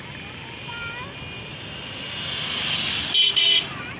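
Motorcycle engines grow louder as the bikes approach on a dirt road, then a vehicle horn gives two short beeps near the end, the loudest sounds here.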